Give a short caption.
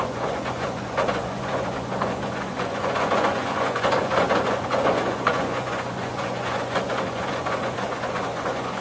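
Rain pattering steadily on a window, a dense run of small drop ticks over a hiss.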